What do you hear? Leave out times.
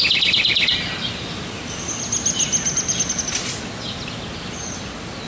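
House wren singing.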